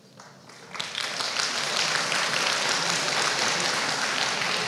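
Audience applause that starts about a second in and then holds steady as dense clapping.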